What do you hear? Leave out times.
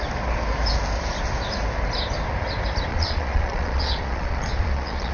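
Small birds chirping, many short high chirps in quick irregular succession, over a steady low outdoor rumble.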